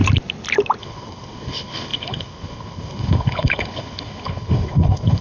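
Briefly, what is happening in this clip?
Shallow water sloshing and gurgling around a hand holding a small dorado in the current to revive it before release.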